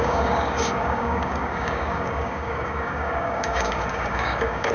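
A few light clicks and taps from handling the Boosted Rev scooter's handlebar, stem and cable as the cable is slipped down into the steering stem.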